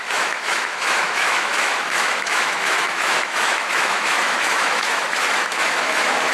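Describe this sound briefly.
A large concert audience applauding a curtain call: dense, steady clapping from a full hall.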